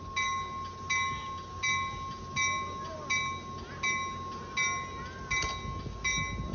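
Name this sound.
train bell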